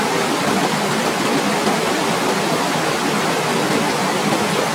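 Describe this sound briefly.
A waterfall's steady, even rush of falling water, unchanging throughout.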